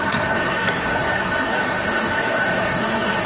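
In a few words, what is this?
screw tightening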